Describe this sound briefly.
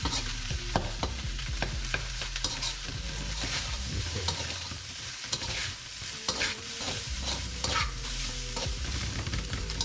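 Fried rice sizzling in a hot stainless steel skillet while a metal spoon stirs and scrapes it against the pan.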